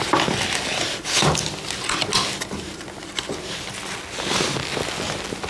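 A few sharp clicks and knocks of a revolver and small metal items being handled on a wooden tabletop, the loudest two about a second apart early on, then quieter handling.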